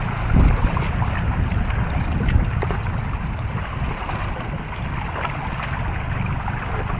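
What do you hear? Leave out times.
Wind buffeting the microphone over the steady wash of sea waves against shoreline rocks.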